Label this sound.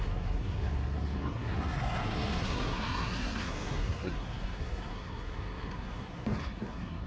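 traffic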